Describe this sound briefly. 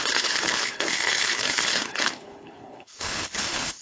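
Flux-core wire-feed welder arcing on sheet-metal body panel.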